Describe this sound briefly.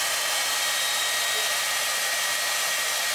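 Handheld hair dryer running steadily: an even rush of blown air with a thin, steady high whine.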